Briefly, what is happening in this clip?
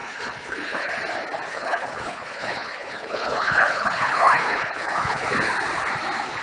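Niagara River gorge rapids rushing.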